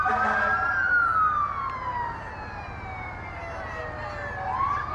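Several fire truck sirens wailing at once: one rises and then winds slowly down over about three seconds, and another starts rising again near the end, over the steady low rumble of the trucks' engines.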